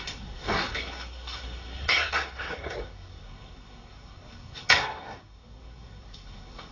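Kitchenware being handled: a few separate knocks and clinks of dishes and utensils, one with a short metallic ring, the loudest knock about four and a half seconds in, over a low steady hum.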